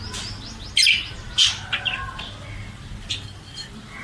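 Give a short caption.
Small caged parrots (budgerigars and lovebirds) calling.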